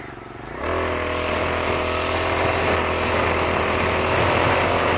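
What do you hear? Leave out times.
Honda GX35 four-stroke brush cutter engine running at cutting speed while trimming grass.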